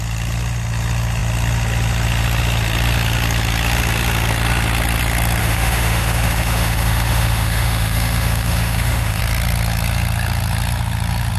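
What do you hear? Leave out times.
Vintage Allis-Chalmers tractor's four-cylinder engine running steadily.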